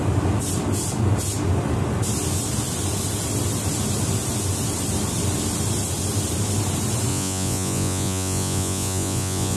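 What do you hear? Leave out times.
Spray gun hissing as it lays clearcoat on at high air pressure.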